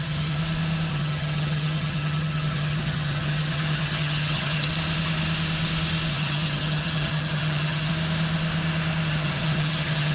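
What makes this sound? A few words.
grape harvester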